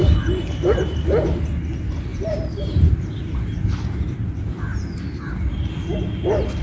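Birds calling: several short calls scattered through, with a few thin high descending whistles, over a steady low rumble.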